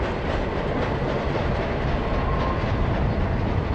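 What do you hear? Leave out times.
Cars of an intermodal freight train, loaded with truck trailers and containers, rolling past: steel wheels on rail making a steady noise.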